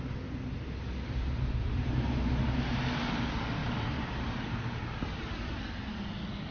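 A vehicle passing by on the road: its tyre and engine noise swells to a peak about halfway through, then fades away. Under it runs a steady low engine hum.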